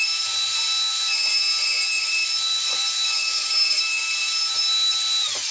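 Trend plunge router running at speed with a steady high whine while cutting a worktop bolt recess through a worktop jig. Near the end it is switched off and spins down, the whine falling away.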